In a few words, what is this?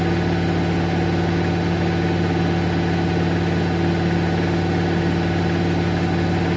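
washing machine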